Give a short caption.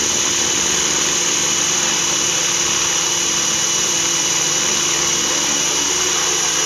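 Align T-Rex 500 electric RC helicopter in flight, heard from a camera mounted on the helicopter itself: a steady high whine from the motor and drive gears over the rotor noise, holding level throughout.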